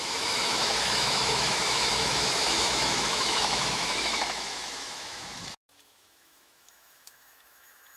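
Passenger train passing at speed close below: a rising rush of wheels on rail and air that peaks for a few seconds, fades, and cuts off abruptly about five seconds in. A much quieter steady outdoor background follows.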